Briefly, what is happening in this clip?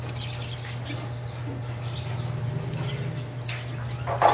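Sparrows chirping: scattered short, high chirps.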